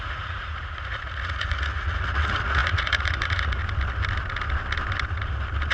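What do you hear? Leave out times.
Airflow buffeting the microphone of a camera worn by a paraglider pilot in flight.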